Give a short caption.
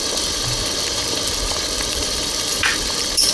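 Seafood stew bubbling at a rolling boil in a ceramic pot, with a few short, sharp clinks of chopsticks and a spoon against a small ceramic bowl.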